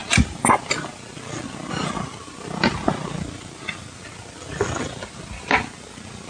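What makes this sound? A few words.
spoon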